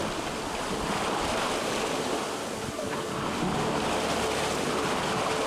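Ocean water rushing and washing along a sailboat's hull under sail, with wind buffeting the microphone. The rush swells about a second in, and again more loudly from about halfway through.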